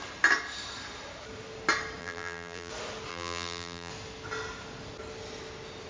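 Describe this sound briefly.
Stainless steel bottle bodies clanking and clinking as they are handled and set down on a worktable.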